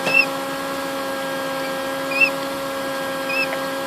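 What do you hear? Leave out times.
Small egg incubator running with a steady electrical hum.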